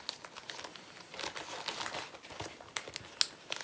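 Plastic Ziploc bags crinkling as they are handled, with a small bag of kit supplies being put into a quart-size Ziploc bag: an irregular run of crackles and ticks.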